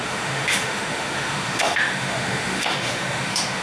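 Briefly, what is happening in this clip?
Kitchen knife chopping onion and green chillies on a wooden cutting board.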